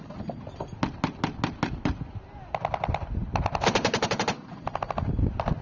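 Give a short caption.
Automatic gunfire.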